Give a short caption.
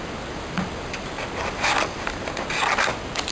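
Two sharp taps.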